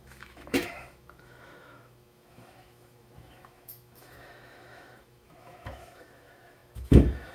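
Small handling noises of hands working with small parts and tools on a wooden board: a few light clicks and rustles, a sharper click about half a second in, and a loud dull thump about six and a half seconds in.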